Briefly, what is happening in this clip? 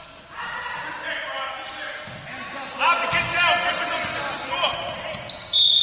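A basketball being dribbled and bounced on a hardwood gym floor, with indistinct shouts and calls from players and spectators echoing in the hall.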